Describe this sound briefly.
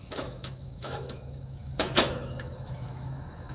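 Hand socket ratchet clicking in short runs, with scattered knocks of tools against metal, as a fastener is worked inside a heat pump's outdoor unit.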